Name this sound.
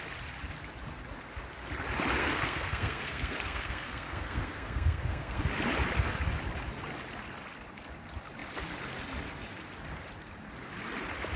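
sea waves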